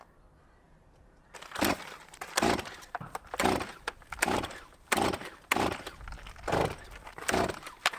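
Chainsaw being pull-started without catching: from about one and a half seconds in, a quick series of about eight rips of the recoil starter cord, roughly one a second, with no engine running between them.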